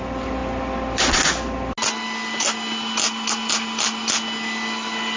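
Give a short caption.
A welder laying short tack welds at the bench.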